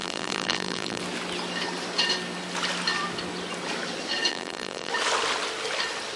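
Marina ambience: water lapping and trickling against the dock pilings, with short high ticks now and then and a steady low hum that stops a little after four seconds in.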